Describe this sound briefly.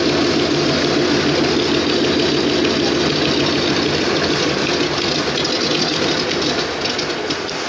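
Zero fighter's Pratt & Whitney radial engine idling steadily.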